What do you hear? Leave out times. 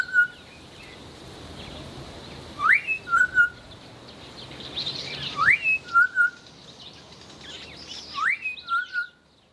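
A pair of southern boubous duetting: a quick rising whistle from the female, answered at once by the male's short lower note.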